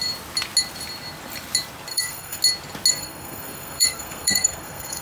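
Light metallic clinks, about ten of them at irregular intervals, each with a short bright ring: the small pendant on a cat's collar tapping against the rim of a glass food bowl as she eats kibble.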